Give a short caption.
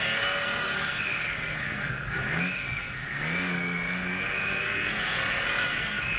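A 1980 GMC Brigadier dump truck's Detroit Diesel 6V92 two-stroke V6, heard inside the cab with the engine cover off. It idles steadily.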